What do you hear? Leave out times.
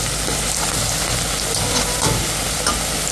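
Pakoras deep-frying in hot oil in a wok: a steady sizzle, with a few sharp clinks of the wire spider skimmer against the pan as they are turned.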